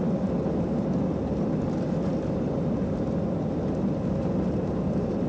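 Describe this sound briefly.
Airbus A320 jet engines heard from inside the cabin over the wing, spooling up to takeoff thrust.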